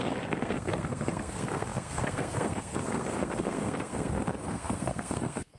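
Wheeled tractor's diesel engine running under load as its front dozer blade pushes through snow drifts. The sound cuts off abruptly just before the end.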